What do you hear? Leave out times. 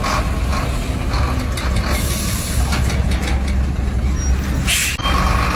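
Diesel engine of a heavy tractor-trailer truck running as it manoeuvres, with a reversing alarm beeping in short repeated pips.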